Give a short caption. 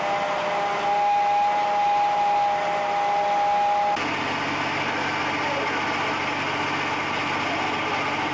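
Two steady high tones over background noise.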